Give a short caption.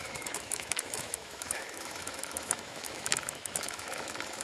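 Bicycle ridden over a rough grass-and-dirt towpath: steady tyre noise with frequent rattles and clicks, and a few faint bird chirps.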